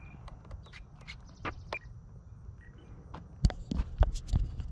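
Footsteps on a pavement, scattered clicks at first and heavier, closer-spaced steps from about halfway in, over a faint steady high insect drone.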